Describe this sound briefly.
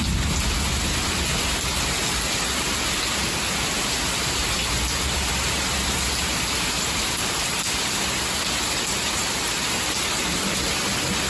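Heavy rain pouring steadily.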